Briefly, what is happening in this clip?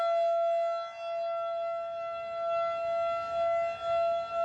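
Federal Signal 2001-SRN rotating outdoor warning siren sounding its full-alert steady tone.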